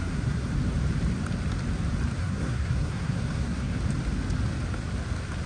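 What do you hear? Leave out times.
Steady rain falling.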